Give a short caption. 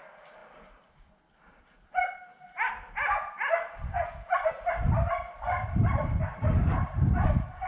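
A pack of hunting hounds barking and baying, several voices overlapping.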